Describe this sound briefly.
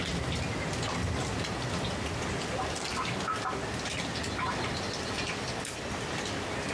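Steady rain falling, with many close drops ticking.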